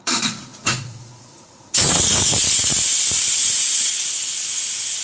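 Aluminium pressure cooker letting off steam at its whistle weight: a sudden, loud, steady hiss starts about two seconds in. It is the cooker's first whistle, the sign that it has come up to pressure. Two short knocks come before it.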